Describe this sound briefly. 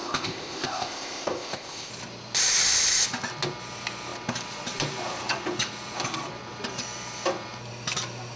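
PEMSERTER Series 3000 automatic fastener insertion press cycling.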